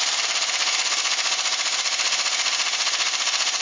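Pneumatic impact wrench (air gun) with a 21 mm socket hammering continuously as it runs suspension bolts tight: a loud, rapid, even rattle.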